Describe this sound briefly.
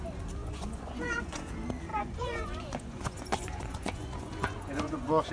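Young children's high voices calling and chattering, with scattered shoe taps and knocks on brick paving.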